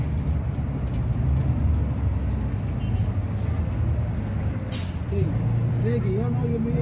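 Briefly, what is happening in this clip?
Cabin noise of a city bus in motion: a steady engine and drivetrain drone whose pitch steps up and down a few times as it speeds up and slows.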